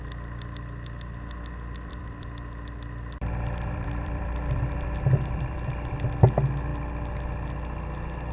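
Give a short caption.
Underwater sound picked up by a submerged GoPro: a steady low hum with a few faint steady tones and a rapid, fairly even ticking.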